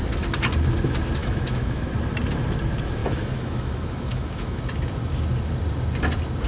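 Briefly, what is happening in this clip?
Car driving on a smooth asphalt road, heard from inside the cabin: a steady low rumble of engine and tyres.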